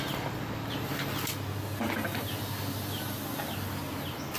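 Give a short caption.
Chickens clucking nearby, with a few sharp metallic knocks as motorcycle rear shock absorbers are handled and set down on a concrete floor.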